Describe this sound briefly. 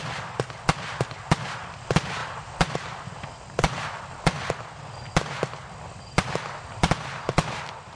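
A 140-shot consumer firework cake (Happy Power 140's) firing in rapid succession.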